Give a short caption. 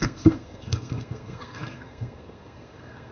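An irregular run of light clicks and knocks from a broken tile and a glue applicator stick being handled on a tabletop.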